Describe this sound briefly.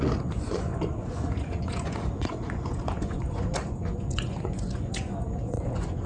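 Close-up eating sounds from a meal of veg fried rice and chicken rezala.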